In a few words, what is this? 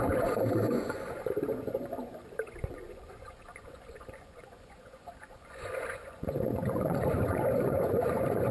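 water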